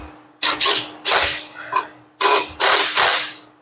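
Cordless right-angle power tool driving bolts into a 1925 Maxwell's flywheel and clutch in short trigger pulls, about eight in four seconds, over a steady low hum.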